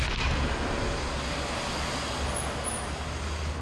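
Bike tyres rolling over concrete paving stones, a steady low rumble, with a sharp knock about a third of a second in.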